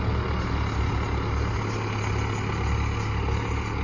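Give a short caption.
Two diesel tractor engines, a Mahindra Arjun and a blue New Holland, coupled in tandem and working under load to pull a LEMKEN mounted plough through heavy soil.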